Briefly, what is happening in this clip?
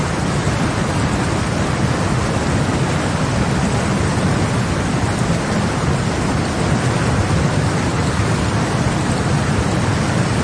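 Muddy floodwater of the Deg nullah in spate, rushing with a steady, loud roar.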